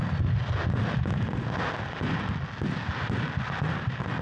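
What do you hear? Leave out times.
Barrage of Japanese aerial firework shells bursting in quick succession, their booms overlapping into a continuous rumble with sharp cracks all through.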